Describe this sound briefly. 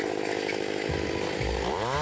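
Stihl 020 two-stroke chainsaw running just after being started.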